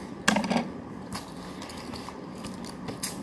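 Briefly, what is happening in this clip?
Children eating crisp chips from a plastic packet.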